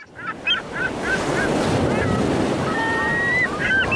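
Waterbirds calling over a steady wash of wind and waves: a string of short calls, one longer held call about three seconds in, then a quick flurry of calls near the end.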